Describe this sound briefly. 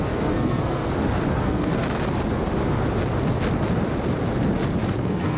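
Steady wind noise buffeting a helmet-mounted camera's microphone on a moving motorcycle, with the bike's engine and road noise underneath.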